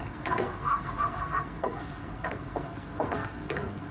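Wooden spatula stirring and scraping chopped garlic in hot olive oil in a non-stick kadhai: a dozen or so short scrapes and knocks against the pan over the sizzle of the garlic frying.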